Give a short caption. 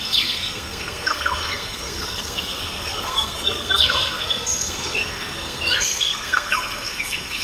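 Nature ambience of many birds calling and chirping, some in rapid trills, over a steady high-pitched insect drone.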